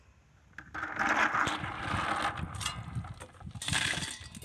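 Water splashing and dripping as a wire-mesh strainer of snails is lifted from a bucket and tipped into an aluminium pot, with many small clicks of snail shells knocking together and on the metal, starting about a second in. A short pitched call is heard near the end.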